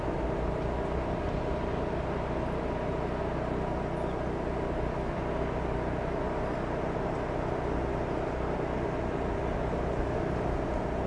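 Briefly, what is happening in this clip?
An engine runs steadily in the background, an even hum with no revving.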